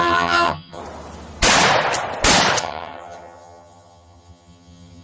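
A man's drawn-out yell, then two gunshots a little under a second apart, each fading away in a long echo.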